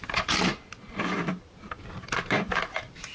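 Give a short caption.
Hard plastic toy vehicles being handled on a tabletop: irregular clicks and knocks of plastic parts, with a few stretches of scraping and rolling wheels.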